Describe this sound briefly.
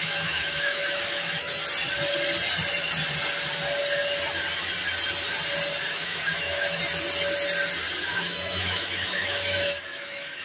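Cordless stick vacuum cleaner running steadily with a motor whine.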